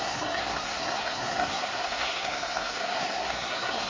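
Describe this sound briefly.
Abrasive wheel on a long motor-driven spindle running steadily while the edge of a steel tray is held against it: a continuous whirring hiss with a steady whine.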